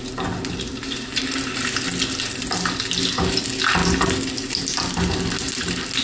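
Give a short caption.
Egg-soaked bread frying in a skillet of hot oil.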